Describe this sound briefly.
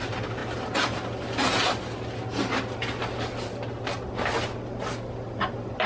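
Aluminium foil rustling and crinkling in short bursts as it is handled, with a few knocks.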